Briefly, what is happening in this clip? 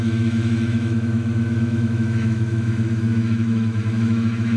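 Quadcopter's electric motors and propellers humming steadily as it hovers and turns, heard from a camera mounted on the craft.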